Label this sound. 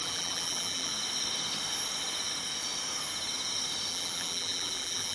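cricket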